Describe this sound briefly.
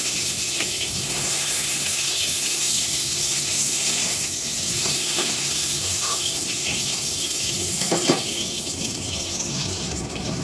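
Pointed gourds (potol) sizzling steadily in hot oil in a metal kadai as they are lifted out.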